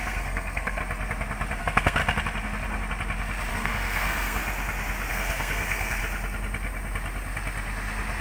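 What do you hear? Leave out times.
Large ro-ro ferry's engines humming steadily as it berths.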